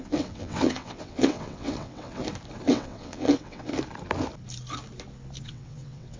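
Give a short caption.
Ice dusted with matcha powder being bitten and chewed.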